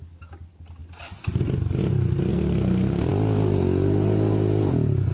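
Dirt bike engine ticking over, then revved hard about one and a half seconds in and held at high revs. The pitch wavers up and down as the bike labours up a steep rocky climb.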